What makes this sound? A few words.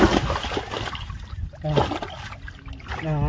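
water splash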